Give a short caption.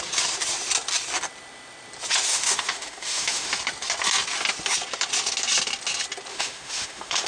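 A sheet of 18 cm square colored origami paper crinkling and rustling as fingers fold and crease it: an irregular run of sharp crackles and taps.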